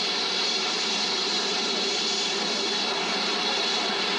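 BR Standard 4 tank steam locomotive standing with steam escaping in a steady hiss.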